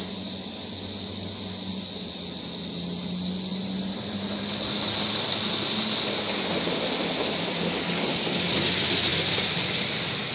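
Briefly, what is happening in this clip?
Spray from a Mark VII AquaJet XT automatic car wash drumming on a car's body and glass, heard muffled from inside the cabin, over a steady low hum.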